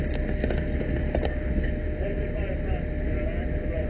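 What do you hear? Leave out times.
Steady low rumble of a running fire apparatus engine with a constant whine over it, broken by a few sharp knocks.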